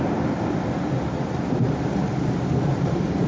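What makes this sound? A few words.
thunder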